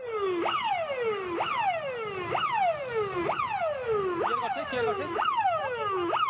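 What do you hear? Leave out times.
Loud ambulance siren.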